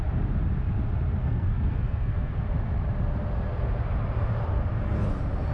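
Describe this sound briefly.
2019 MAN Lion's City GL articulated bus under way, its engine running with a steady low rumble over road noise.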